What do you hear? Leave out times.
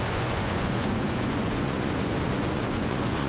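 Thrush 510P turboprop engine and propeller running at takeoff power during the takeoff roll, a loud steady roar with a low hum and rushing air over the airframe.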